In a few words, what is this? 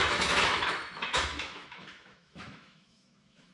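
scraping tool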